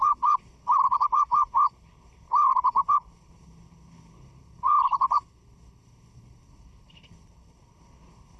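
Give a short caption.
Zebra dove calling.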